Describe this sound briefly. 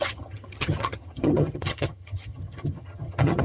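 Scattered light clicks and knocks.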